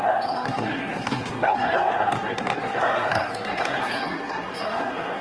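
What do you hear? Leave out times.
A basketball bouncing on a hardwood gym floor amid indistinct chatter and calls from spectators, echoing in the large hall.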